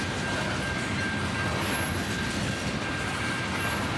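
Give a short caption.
Freight train's tank cars rolling past steadily, wheels rumbling and clattering on the rails.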